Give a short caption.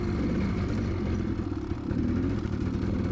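Kawasaki KX500's single-cylinder two-stroke engine under way, its pitch rising and falling with the throttle as the bike is ridden.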